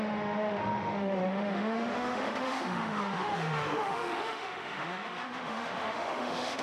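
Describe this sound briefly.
Nissan S-chassis drift cars sliding through corners, their engines revving up and dropping back again and again, with tyre squeal and skidding throughout.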